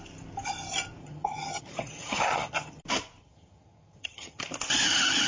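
A spoon scrapes and clinks against a bowl as spices are mixed into raw mince. Near the end an electric food chopper runs loudly for about a second, grinding the mince, and cuts off suddenly.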